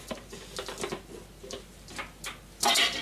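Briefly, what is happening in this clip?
Kitchen handling noise.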